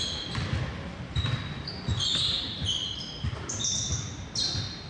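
Basketball game play: sneakers squeaking on the court in many short, high squeaks, over repeated dull thuds of the ball bouncing and of footsteps.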